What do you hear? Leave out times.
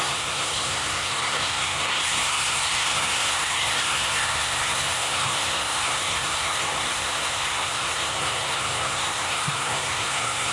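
Pumpkin leaves, shoots and flowers sizzling as they are stir-fried in a wok, with a metal spoon scraping and clinking against the pan now and then.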